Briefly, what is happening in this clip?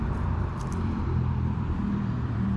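Motor vehicle engine running nearby.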